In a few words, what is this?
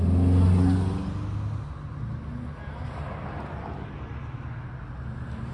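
car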